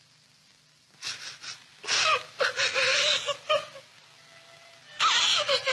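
A woman sobbing in gasping, breathy bursts with a wavering wail, starting about a second in, with a louder burst near the end.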